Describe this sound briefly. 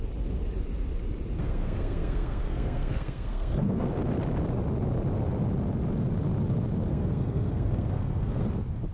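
Wind buffeting a helmet camera's microphone in skydiving freefall, a loud, steady rush.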